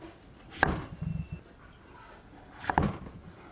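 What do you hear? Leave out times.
Kitchen knife chopping through a peeled raw potato onto a thick wooden chopping board.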